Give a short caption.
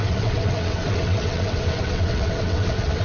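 Engine running steadily at low speed: a constant low rumble with a faint steady whine over it.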